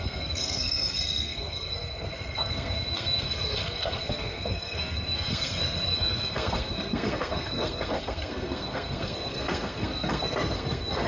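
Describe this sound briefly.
Indian Railways passenger train running round curves and over points, its wheels crackling and squealing against the rails under a steady high squeal and running rumble.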